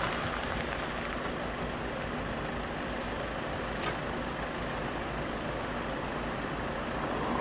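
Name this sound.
vehicle engine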